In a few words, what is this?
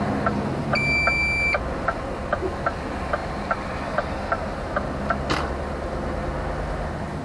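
turn signal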